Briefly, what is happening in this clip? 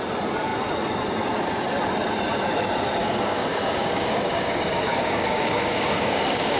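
Steady rushing noise of the balloon's burning fuel wicks (buchas) as they are lit one after another, growing slowly louder.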